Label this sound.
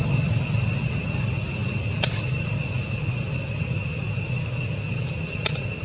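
insects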